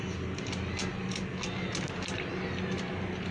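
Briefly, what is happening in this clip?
Scattered light metal clicks and clinks of an 8 mm T-handle wrench turning and seating bolts on a motorcycle engine side cover, over a steady low background hum.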